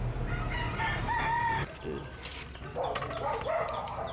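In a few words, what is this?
rooster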